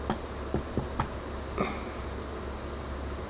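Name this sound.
computer mouse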